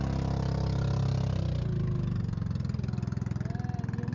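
Small outrigger boat (bangka) engine running steadily. About two seconds in the sound changes to a closer, rapid, even chugging, the engine of the boat under way.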